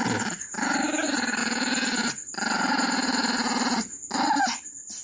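Pinscher dog growling playfully while tugging on a rubber ball: three long, low growls with short breaks between them, then a short, louder, higher-pitched note about four seconds in.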